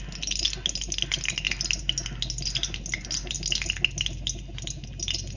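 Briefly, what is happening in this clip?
Raisins and charoli seeds frying in hot ghee in a steel kadhai: a steady crackling sizzle of many small pops, with a steady low hum underneath.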